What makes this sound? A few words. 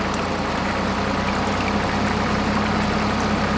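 water pump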